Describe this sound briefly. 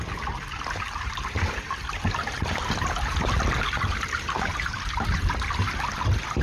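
A shallow forest stream trickling over stones.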